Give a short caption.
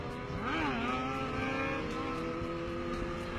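Sport bike engines running at held throttle while a rider keeps a long wheelie going. Their pitch stays fairly level.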